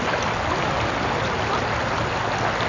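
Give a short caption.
Shallow stream rippling over rocks in a riffle, a steady even rushing.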